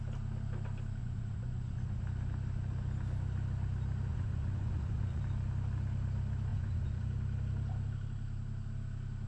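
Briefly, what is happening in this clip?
Kubota KX040-4 mini-excavator's diesel engine running steadily while it digs a trench in rocky soil, with occasional sharp knocks and clatter from the bucket.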